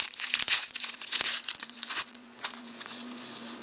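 Plastic hockey-card pack wrapper crinkling and tearing as the pack is opened and the cards are pulled out. It is busiest for the first two seconds, then settles into softer rustling of the cards in hand. A faint steady hum runs underneath.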